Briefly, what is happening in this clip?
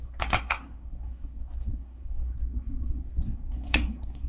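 Computer keyboard keys and mouse buttons clicking irregularly, in single presses and short quick runs, over a faint low steady hum.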